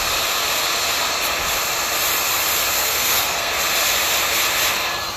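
Handheld electric heat gun on its high hot setting blowing a steady rush of hot air. Just at the end it is switched off and its fan starts to wind down.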